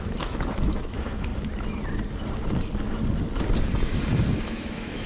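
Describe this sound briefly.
Mountain bike riding over a dirt singletrack.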